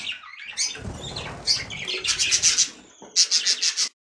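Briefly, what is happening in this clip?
Budgerigars chirping and chattering.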